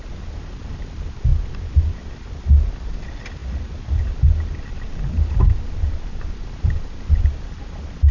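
Wind buffeting the microphone in irregular low thumps over a steady hiss, with a few faint high ticks.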